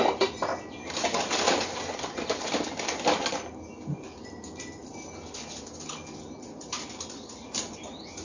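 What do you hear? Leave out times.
Rustling, scraping and clicking of electrical wires and a flat plastic piece being worked by hand at a ceiling electrical box, in three louder spells with small clicks between.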